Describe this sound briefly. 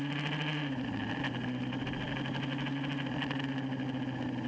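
Motorcycle engine running steadily under way, with road and wind noise.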